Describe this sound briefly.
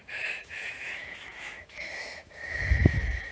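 Heavy, wheezy breathing in a string of uneven huffs.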